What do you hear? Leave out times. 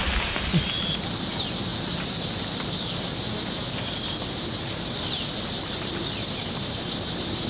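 A steady chorus of rainforest insects.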